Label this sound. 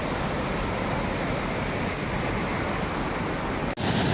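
river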